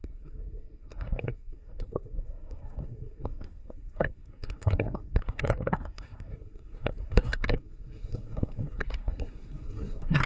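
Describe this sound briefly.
Choppy ocean water sloshing and splashing against a camera at the water's surface, with many sharp splashes.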